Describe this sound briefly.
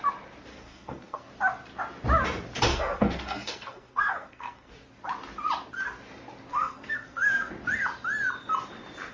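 A litter of one-week-old Border Collie puppies squeaking and whimpering, many short high cries overlapping almost without a break. A few knocks cut through.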